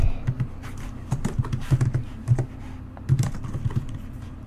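Typing on a computer keyboard: a string of irregular keystroke clicks.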